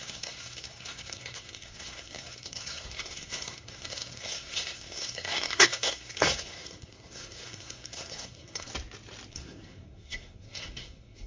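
Thin plastic wrap around a three-pack of bell peppers crinkling and crackling as hands pull at it, with two louder sharp crackles a little past halfway, then dying down near the end.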